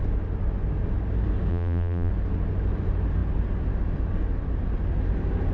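Steady low rumble of a taxi on the move, heard from inside the cabin: engine and road noise.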